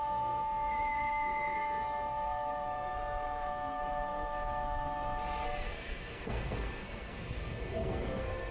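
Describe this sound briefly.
Nankai 6000-series electric train pulling into a terminus platform.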